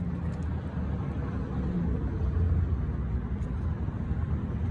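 Steady low rumble of vehicle traffic or a running engine, with a few faint clicks.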